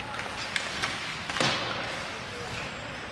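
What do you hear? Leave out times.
Ice hockey play.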